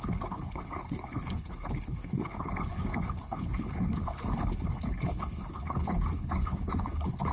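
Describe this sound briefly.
Water splashing and rushing against the bow of a kayak moving through choppy sea, with gusty wind on the microphone.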